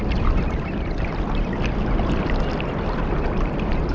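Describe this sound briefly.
Water lapping and splashing against the hull of a pedal-drive fishing kayak as it moves along, a steady wash with many small splashes.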